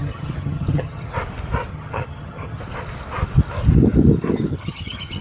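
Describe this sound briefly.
American Bully dogs play-wrestling, an adult and a blue merle puppy, with dog vocal noises in irregular short bursts. Repeated high chirps run in the background.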